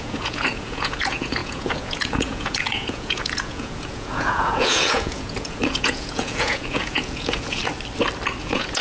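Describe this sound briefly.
Close-miked chewing of steamed sea snail (whelk) meat: a steady run of small wet clicks and smacks from the mouth, with a few louder, longer mouth sounds spaced through it.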